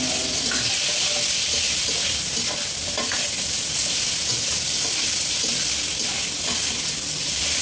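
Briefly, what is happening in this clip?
Chicken pieces sizzling in hot oil in a stainless steel wok as a metal spatula stirs and turns them.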